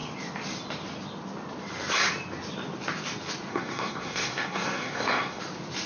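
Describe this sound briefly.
Paper mailing envelope being torn open and handled: faint crackling and rustling.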